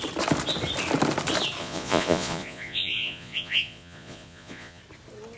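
Birds' wings flapping in a rapid, dense flurry for about three seconds, then a few short high chirps.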